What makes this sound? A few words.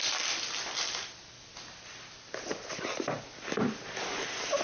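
plastic wrap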